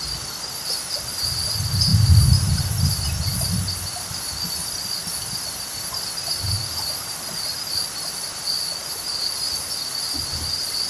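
Heavy thunderstorm rain pouring steadily, with a steady high-pitched chirring over it. A low rumble rises about two seconds in and fades by four, with a shorter one near seven seconds.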